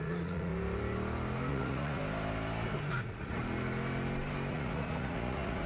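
Turbocharged Lexus 1UZ-FE V8 accelerating hard through the gears, heard from inside the stripped cabin. The engine note climbs, drops at a gear change about three seconds in, then climbs again, with a high turbo whistle rising during each pull.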